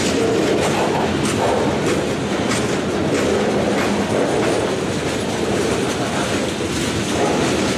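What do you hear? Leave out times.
Boxcars of Pan Am Railways freight train POAY rolling steadily past, their steel wheels running on the rails.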